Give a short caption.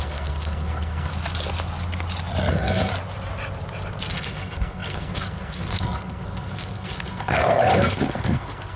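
Kangal dogs (Anatolian Shepherd Dogs) scuffling in a dominance fight, giving three short vocal outbursts.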